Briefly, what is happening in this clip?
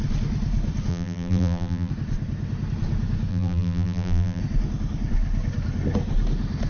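Quad (ATV) engine running at low revs with an even pulsing throb, with a few brief knocks and rattles over it.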